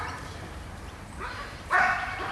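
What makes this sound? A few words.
dog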